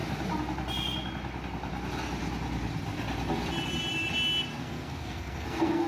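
Road traffic: motorcycle and vehicle engines running with a steady low rumble, and vehicle horns tooting briefly about a second in and again for about a second around five seconds.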